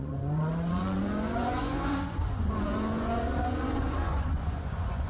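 BMW E60 M5's V10 engine through a straight-piped exhaust, heard from inside the cabin as the car accelerates. Its pitch climbs for about two seconds, drops back at an upshift and climbs again, then the tone fades into a rough rumble near the end.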